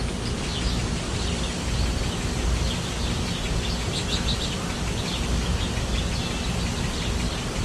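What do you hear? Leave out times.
A flock of small birds chirping continuously, with many short overlapping chirps, over a steady background hiss and low rumble.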